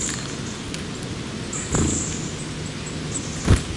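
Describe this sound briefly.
Small songbirds' wings fluttering as they land and take off close by.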